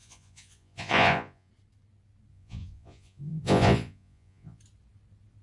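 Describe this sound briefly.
Hand tools and small electrical parts handled on a wooden tabletop: a few light clicks.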